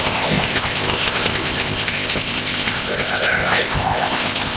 diekirch, market place, fountain
On the market place in the evening at a fountain that shows the figure of a famous donkey fairytale. In teh background a group of women celebrating a bachelor party.
international village scapes - topographic field recordings and social ambiences
8 August 2011, 20:35